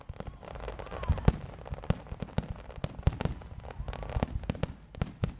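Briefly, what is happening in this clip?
Aerial firework shells bursting in rapid succession: a dense run of booms and crackling.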